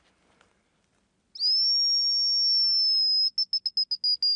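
Hazel grouse decoy whistle blown to imitate the bird's call: one long, high, pure whistle that rises briefly and holds for about two seconds, then breaks into a rapid run of short notes. It is a lure call meant to draw a hazel grouse in.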